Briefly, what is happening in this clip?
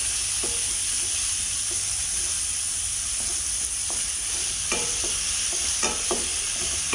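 Chopped onion, ginger, garlic and green chilli sizzling in hot oil in a pan as they are fried toward brown, with a spatula stirring and knocking against the pan now and then.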